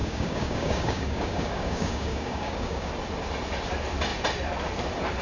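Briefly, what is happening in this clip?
Brindavan Express passenger train running at speed: a steady rumble of wheels on the rails, with a few sharp clicks as the wheels pass over rail joints.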